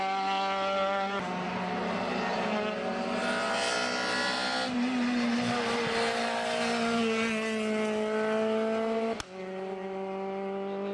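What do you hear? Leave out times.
Race car engine held at high revs on a hill-climb, its pitch climbing through each gear and dropping sharply at the upshifts, several times over.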